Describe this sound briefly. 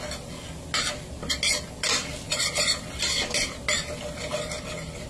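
Metal spoon stirring and scraping around a metal pot with many quick clinks, over the sizzle of curry powder frying in hot oil: the curry being 'burned' (toasted in oil) before the meat goes in.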